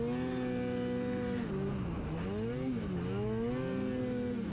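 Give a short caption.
Arctic Cat Catalyst snowmobile's two-stroke engine, close up, revving up and down again and again as the throttle is worked through deep snow.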